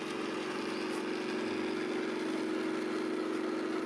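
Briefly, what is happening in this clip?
Tamiya 1/16 Leopard 2A6 radio-controlled tank driving.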